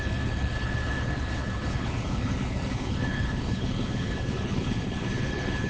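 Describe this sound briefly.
Helicopter cabin noise in flight: a steady, loud low drone of the rotor and engine.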